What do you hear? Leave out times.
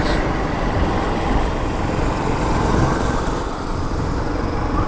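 Motorcycle running along a road, with a steady engine drone and wind rumble.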